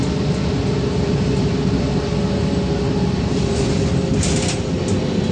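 Inside a moving VMZ-5298.01 trolleybus: a steady low rumble of tyres and body with a steady whine from the electric traction drive, sinking slightly in pitch. A short burst of hiss-like noise about four seconds in.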